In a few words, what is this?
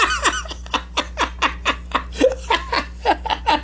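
laughter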